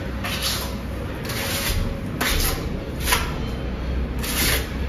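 Putty knife scraping filler into holes in a plaster wall: a series of short scraping strokes.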